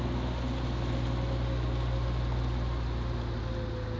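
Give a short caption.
Diesel engines of military vehicles, an eight-wheeled Stryker and a Humvee, running as they drive past.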